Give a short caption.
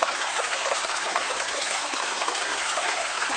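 Shallow stream running over rocks, a steady trickling and burbling.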